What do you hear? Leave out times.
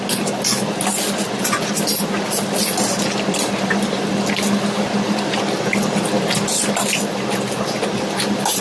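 Metal forks clinking and scraping on stainless steel plates in irregular sharp clicks as two people eat noodles, with noodle slurping and chewing. A steady low hum runs underneath.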